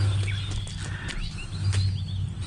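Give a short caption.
Small birds chirping, many short high calls over a steady low hum, with a few sharp clicks scattered through.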